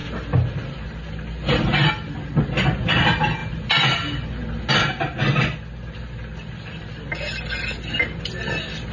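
Dishes and kitchen utensils clattering and scraping in a run of knocks through the middle seconds, then a single sharp click near the end, over a low steady hum.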